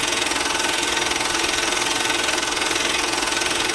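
A steady, rapid mechanical clatter of many even ticks a second, with a faint steady whine running through it.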